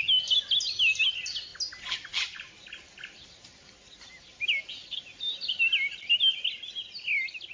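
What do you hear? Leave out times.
Small birds singing.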